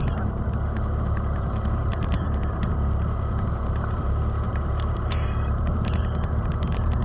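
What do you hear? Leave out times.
Motorcycle engine running steadily on the move, a constant low drone with short clicks and knocks scattered through it.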